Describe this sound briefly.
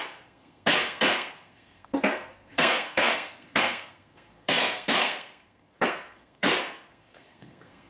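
Plasterboard being tapped with a feather edge to bed it onto dot-and-dab adhesive and bring it straight.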